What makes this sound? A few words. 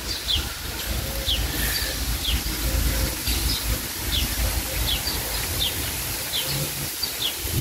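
bird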